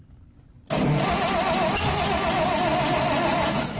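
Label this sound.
welder engine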